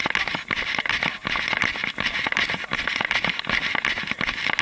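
Running footsteps on a dirt path, a steady stride of about three footfalls a second, picked up by a camera carried by the runner.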